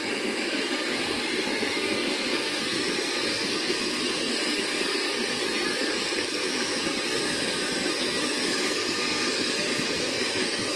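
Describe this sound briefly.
Steady jet-turbine noise from parked airliners: a continuous rush with a thin steady whine.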